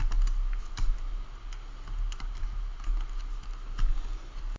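Computer keyboard keys tapped in scattered, irregular clicks over a low steady hum, the loudest about a second in and near four seconds in.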